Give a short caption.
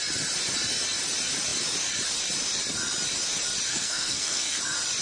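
Fossil giant clam shell ground on a coarse 150-grit grinding disc driven by an electric motor, rounding the pendant's rim.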